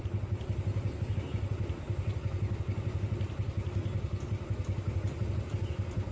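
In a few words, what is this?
motorcycle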